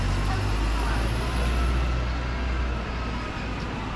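Road traffic on a busy city street: a heavy vehicle's low engine rumble, which eases off a little past halfway, under pedestrians' chatter.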